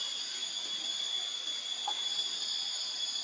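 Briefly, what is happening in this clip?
Steady, unbroken insect chorus: several high-pitched drones held at constant pitch.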